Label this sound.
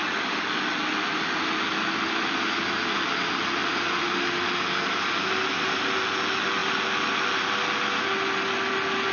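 RC car motor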